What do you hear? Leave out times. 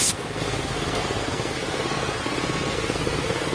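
Air2G2 air-injection turf aerator's petrol engine running steadily, driving its air compressor, with about ten short, sharp blasts of compressed air at irregular intervals as the probes release air into the turf.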